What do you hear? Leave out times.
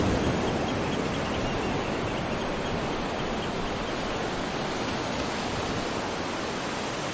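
Steady rush of falling water and rain.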